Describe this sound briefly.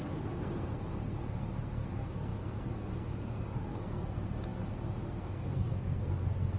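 Pickup truck running, heard from inside the cab: a low, steady engine and road rumble.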